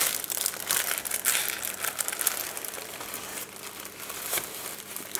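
Rustling and crinkling of a diamond painting canvas and its protective sheet being rolled up by hand, with many small crackles.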